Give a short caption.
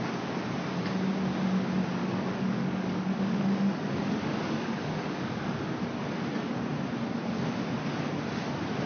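Steady rushing of wind and sea waves around a cruise ship at sea.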